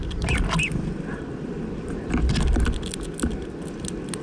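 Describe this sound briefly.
Male Eurasian bullfinch pecking at seed in a plastic-bottle feeder: runs of sharp clicks and taps as beak and seeds knock against the plastic.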